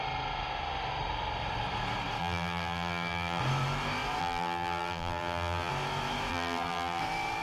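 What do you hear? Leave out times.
Open modified race cars running at speed in a pack, engines loud and continuous.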